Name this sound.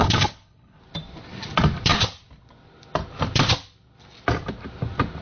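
nail gun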